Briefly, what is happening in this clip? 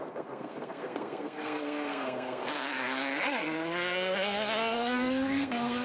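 Racing quad bike's engine accelerating hard up the hill.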